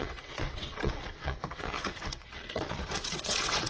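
Cardboard blaster box of baseball card packs being opened by hand: small taps and scrapes of the flaps, with rustling that gets busier about three seconds in.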